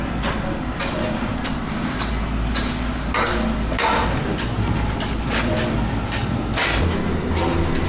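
Irregular clicks and light knocks of hand tools on rubber as a repair patch is fitted inside a truck tire over its sidewall damage, the loudest two about three and a half seconds in, over a steady low hum.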